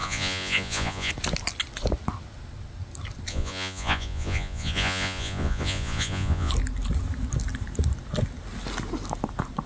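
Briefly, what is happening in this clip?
Shih Tzu chewing a bully stick: irregular crunching and clicking bites.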